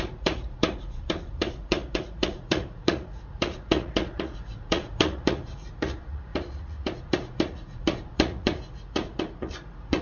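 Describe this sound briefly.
Chalk writing on a chalkboard: a fast run of short taps and scrapes as each stroke of the Korean letters is drawn.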